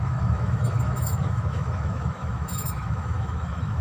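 Steady low background hum with two brief crisp clicks, about a second in and just before three seconds, as a fried bread pakoda is handled at the plate and eaten.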